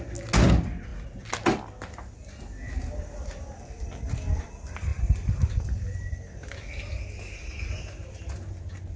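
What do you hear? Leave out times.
Pickup truck door being handled: a series of sharp clicks and clunks.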